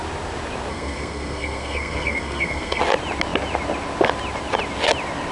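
A small bird chirping a quick run of short notes, each falling in pitch. From about halfway, a handful of sharp clicks follow; they are the loudest sounds.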